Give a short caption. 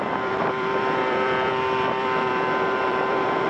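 An RC plane's motor and propeller heard from the onboard camera: a steady whine that steps in pitch a few times.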